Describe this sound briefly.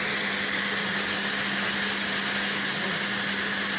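Canister vacuum cleaner running steadily: a constant motor hum under an even rushing hiss, unchanged throughout.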